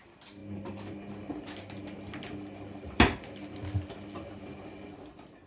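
Electra Microelectronic 900 front-loading washing machine turning its drum: the motor hums steadily for about five seconds and then winds down, with a sharp knock about two and a half seconds in, the loudest sound, and a lighter one a moment later.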